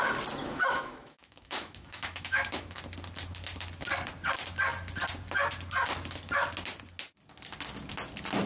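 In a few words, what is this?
dog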